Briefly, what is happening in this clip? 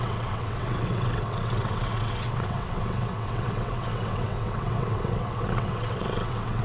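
A long-haired cat purring close up, a steady low rumble.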